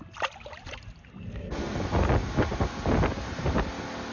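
A sharp water splash as a musky is let go at the surface, then, from about one and a half seconds in, an outboard-powered fishing boat running fast over choppy water: rushing water and wind buffeting the microphone in repeated surges.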